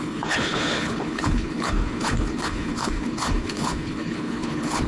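Chef's knife chopping white onion on a wooden cutting board: a run of light, uneven knocks, two or three a second.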